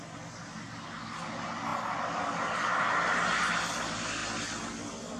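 Rushing engine noise of a passing motor vehicle or aircraft, swelling to a peak about two and a half seconds in and then fading.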